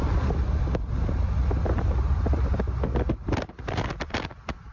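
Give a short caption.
Road and wind noise inside a car moving at highway speed: a loud low rumble with wind buffeting and a burst of clicks and knocks, settling to steadier road noise.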